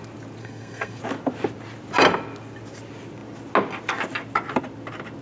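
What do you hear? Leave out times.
Irregular plastic clicks and clacks as a trim tool pries out plastic push-pin buttons and the hard plastic air intake duct is handled.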